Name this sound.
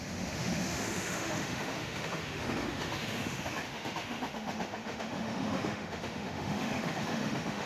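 passenger train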